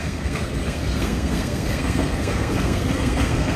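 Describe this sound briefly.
Freight train of boxcars rolling past: a steady, heavy rumble of steel wheels on rail that swells and eases a little as the cars go by.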